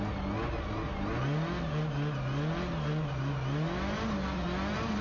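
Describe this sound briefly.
LADA race car's engine heard from inside the cabin.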